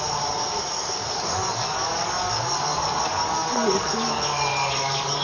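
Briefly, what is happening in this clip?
Rainforest insect chorus: a steady, fast-pulsing high buzz that goes on throughout.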